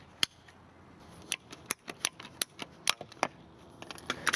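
Ratcheting PVC pipe cutter cutting through a 1.5-inch PVC pipe: a string of sharp, uneven clicks as the handle is squeezed, two at the start and most of them from about one and a half seconds in.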